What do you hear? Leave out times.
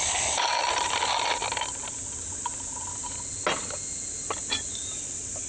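Insects chirring steadily and high-pitched in the background.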